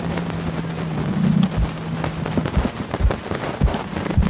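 Muffled underwater audio from a phone sealed in a waterproof cover beneath a small RC boat. A steady low hum stops about halfway through, and a run of deep, irregular thumps and knocks follows as water moves the cover.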